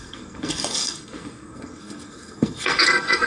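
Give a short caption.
Hands handling trading cards and their plastic sleeves and packaging: scattered light crinkles and small clicks.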